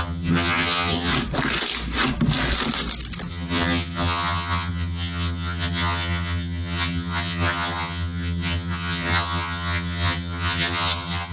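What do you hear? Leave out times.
White foam-bead (crunchy) slime with fruit slices being stretched, pressed and squeezed by hand, the foam beads crackling and crinkling in dense rapid clicks. A steady low hum runs underneath.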